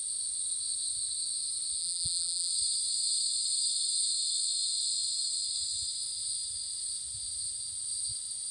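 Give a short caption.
A steady, high-pitched chorus of insects droning without a break.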